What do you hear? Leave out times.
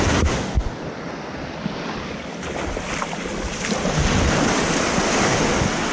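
Ocean surf washing ashore in surges, with wind buffeting the microphone.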